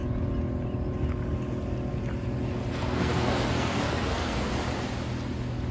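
A steady low engine hum, with a sudden rush of noise about two and a half seconds in that fades away over the following seconds.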